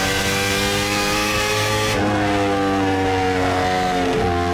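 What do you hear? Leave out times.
Yamaha R1's crossplane-crank inline-four engine and exhaust running under way at highway speed.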